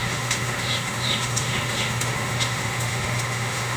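Hot dogs sizzling in oil in a wok over a portable gas stove, over a steady low hum. A chicken peeps repeatedly through it, short falling peeps a few times a second.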